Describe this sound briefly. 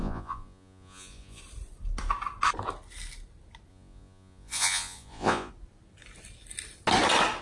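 Hands handling small plastic cases, making scattered rustles and scrapes with a few sharp plastic clicks.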